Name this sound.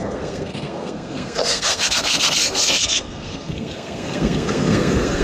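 Velcro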